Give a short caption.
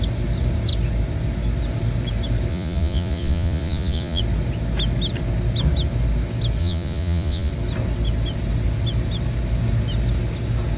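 Three-week-old bantam chicks peeping in many short, high, falling chirps.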